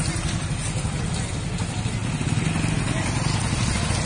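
Several motorcycle engines running steadily as the bikes ride up and approach, a low, even, fluttering rumble.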